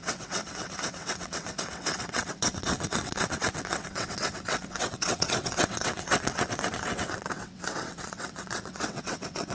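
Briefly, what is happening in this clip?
Rapid, continuous scratching and rubbing on a hard shell.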